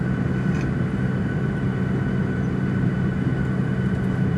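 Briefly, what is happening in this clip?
Cabin noise inside a Boeing 737-900 taxiing, its CFM56-7B engines running at idle.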